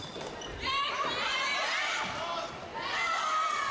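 A couple of dull thuds of a volleyball being played, then from about a second in several women's voices shouting and cheering together in a large sports hall, as players celebrate a won point.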